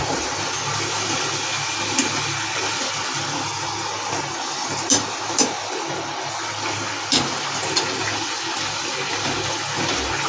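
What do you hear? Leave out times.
Hot oil sizzling and bubbling steadily in an aluminium kadhai as a spinach-dough katori cup deep-fries, with a few sharp clicks of the metal spider and mould against the pan.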